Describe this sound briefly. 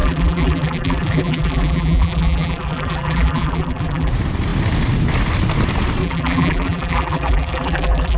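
Steady rush of wind on an action camera's microphone, mixed with a mountain bike's tyres rolling over loose dry dirt and small rocks during a fast downhill run.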